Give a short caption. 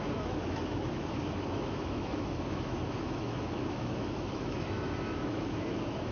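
A large wok of samosas deep-frying in hot oil, a steady sizzle and bubble.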